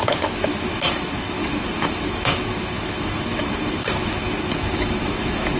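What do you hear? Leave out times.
A handful of sharp, irregularly spaced plastic clicks as a knife blade pries at the plastic timer dial of a Fish Mate F14 automatic fish feeder.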